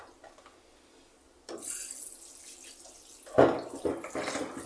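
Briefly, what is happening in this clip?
A few light knocks and clicks.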